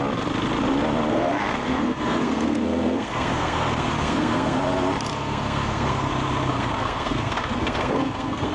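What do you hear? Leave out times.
Enduro dirt bike's engine running under load on a rough trail, its note rising and falling with the throttle, with a few short knocks from the bike over the ground.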